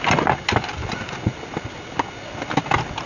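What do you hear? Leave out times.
Scattered clicks and knocks from a sheet-metal gas compressor casing and its internal parts being handled and taken apart.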